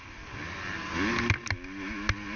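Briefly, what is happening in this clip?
Motocross bike engine racing on a dirt track, revving up and falling back over and over as the rider works the throttle and gears, with wind noise and sharp knocks from the rough ground.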